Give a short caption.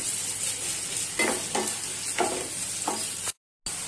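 Sliced onions frying in hot oil in a nonstick pan with a steady sizzle.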